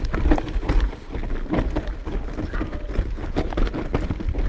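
Trek Remedy 9.7 full-suspension mountain bike riding down a rough trail: a steady stream of clicks, knocks and rattles as the tyres and frame take hits from the ground, over a steady low rumble.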